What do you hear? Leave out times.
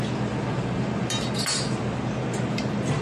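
Kitchen work: quick, even runs of light knocks and clinks from utensils on a metal tray and cutting board.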